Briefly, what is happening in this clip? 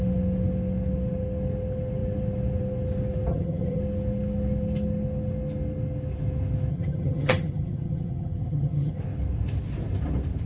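Kintetsu limited express electric train running, heard from inside the passenger car: a low rumble with a steady motor whine.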